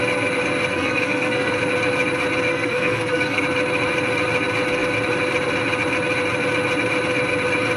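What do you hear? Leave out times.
Metal lathe running steadily with a constant whine while a carbide tool on power feed turns down a hexagonal steel bar. The hex corners make it an interrupted cut.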